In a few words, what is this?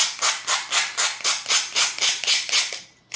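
emery board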